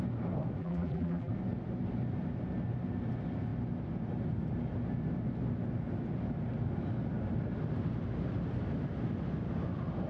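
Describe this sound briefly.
Steady interior running noise of an N700-series Tokaido Shinkansen passenger car at speed: a constant low rumble of wheels and air. Faint whining tones slowly shift in pitch above it, with a few light clicks.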